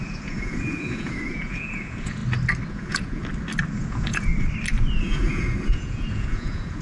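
A person chewing a piece of Turkish delight, with a cluster of sharp, crisp mouth clicks in the middle. A faint wavering call sounds in the background.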